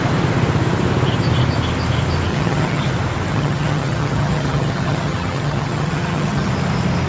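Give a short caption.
A motor running steadily, a low rumble under an even noisy hiss.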